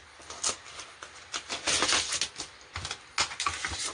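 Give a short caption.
Paper banknotes being handled and slid into a clear plastic binder pouch: a string of short, irregular rustles and crinkles with a few soft taps.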